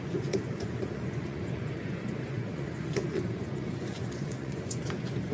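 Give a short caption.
Light rain falling, with scattered single drops ticking sharply close by over a steady low background noise.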